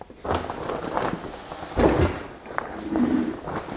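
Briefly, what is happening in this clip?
Fabric barbecue-grill cover being tugged and smoothed over a portable generator, rustling in irregular bursts, with footsteps on a concrete floor and a few dull thuds.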